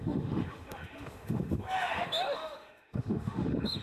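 Voices shouting across a football pitch, with several at once about halfway through, over dull thuds that fit the ball being kicked. The sound drops out for a moment about three seconds in, at an edit.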